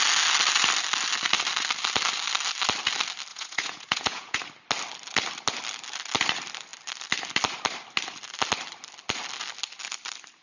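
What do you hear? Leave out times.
Fireworks crackling and popping.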